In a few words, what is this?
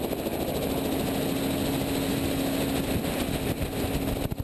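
helicopter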